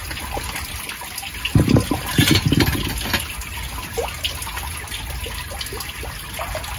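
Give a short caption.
Molten aluminium being poured from a crucible into a petrobond oil-bonded sand mould and an ingot mould, with a faint steady trickling hiss throughout. A few sharp knocks of metal tools cut through it.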